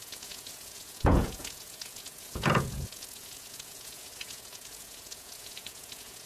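Two dull thumps about a second and a half apart, the first louder, over a faint steady hiss.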